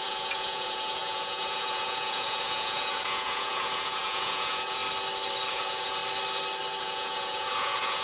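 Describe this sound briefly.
Bandsaw running steadily and cutting through a thick wooden board along a curve, a constant machine whine with the hiss of the blade in the wood.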